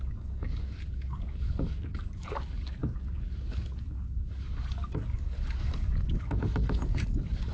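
Wind rumbling on the microphone and small waves lapping against a kayak's hull, with scattered light knocks and splashes; they come thicker and louder about five and a half seconds in.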